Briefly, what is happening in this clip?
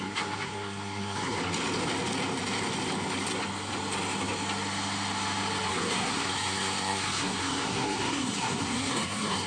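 2001 New Holland LS170 skid steer's four-cylinder turbo diesel running steadily under load as the loader works a gravel pile.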